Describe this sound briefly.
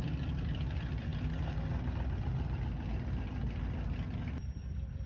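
Classic hot-rod car engines idling and driving by at low speed, a steady deep exhaust note. The sound changes abruptly a few times as one car's engine gives way to another's.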